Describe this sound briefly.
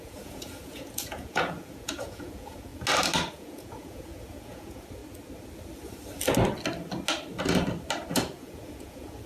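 Slip-joint pliers gripping and turning the new flush-valve nut on the underside of a porcelain toilet tank as it is tightened: irregular clusters of clicks, knocks and scrapes.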